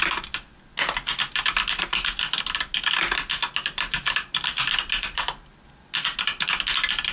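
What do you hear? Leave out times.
Typing on a KBDfans Tofu60 aluminium-case keyboard with stock Everglide Sky Blue linear switches, an aluminium plate and GMK keycaps.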